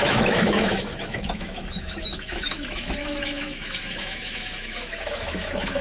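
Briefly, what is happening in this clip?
Kitchen tap water running into the sink while a cutting board is washed.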